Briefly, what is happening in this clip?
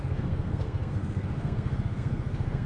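Motor scooter engine idling steadily with a fast, even pulse.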